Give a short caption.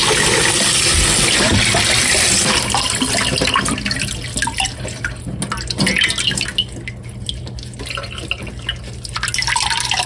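Water in a pot of blanching shepherd's purse.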